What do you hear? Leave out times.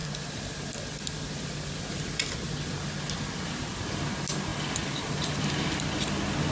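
Steel tweezers clicking against a brass padlock cylinder housing as they work inside it.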